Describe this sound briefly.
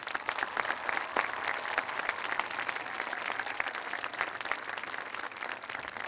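A crowd applauding.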